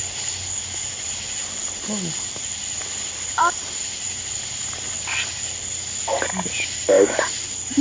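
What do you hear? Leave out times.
Steady high-pitched chorus of night insects.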